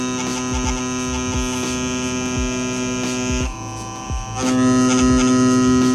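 CPTink Captain One wireless tattoo pen motor running with a steady buzzing hum, too noisy by the tattoo artist's judgement. It stops for about a second a little after three-quarters of the way through, then runs again.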